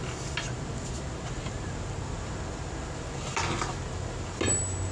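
Elna Junior toy sewing machine being handled and set down on a wooden table: a few light clicks, then two knocks, the second and loudest about four and a half seconds in.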